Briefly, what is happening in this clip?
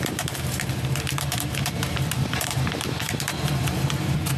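Cut plastic drink bottle clicking and crackling as gloved hands handle it.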